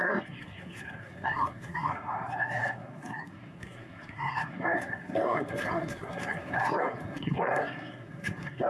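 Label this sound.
puppy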